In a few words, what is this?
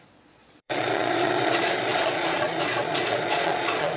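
lathe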